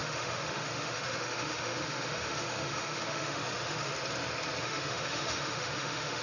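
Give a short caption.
Sliced shiitake mushrooms, onion and bell peppers sizzling in a nonstick wok over a steady machine hum.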